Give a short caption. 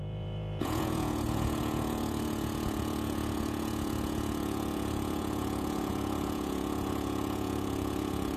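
Pneumatic air hammer running continuously, its bit held against a Honda GX390 engine's crankshaft to drive off a stuck pressure-washer pump.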